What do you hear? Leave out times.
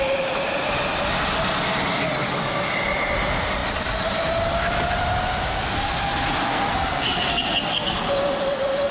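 Electric go-kart's motor whine rising and falling as the kart speeds up and slows for corners, over a low rumble, with short high tyre squeals several times as it goes through the turns.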